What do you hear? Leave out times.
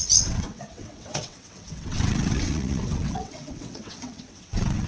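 A flock of Gouldian finches and their juveniles chirping, with short high calls, singly and in quick clusters, throughout, and a few soft rustles and bumps in between.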